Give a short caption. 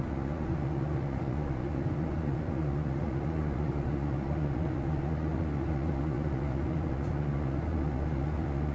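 Steady in-flight cabin drone of a Boeing 737-700 with CFM56-7B turbofan engines, heard inside the cabin: a low engine hum with a few steady tones over the rush of air along the fuselage.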